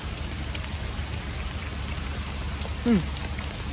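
Steady rain falling around the microphone, an even hiss with scattered drops pattering close by.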